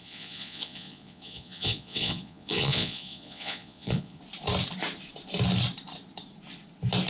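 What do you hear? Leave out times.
Filleting knife working on a scaled corvina on a wooden cutting board: irregular scrapes and knocks of the blade and the fish against the board.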